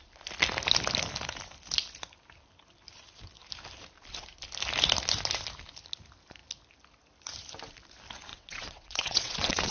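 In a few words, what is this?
slime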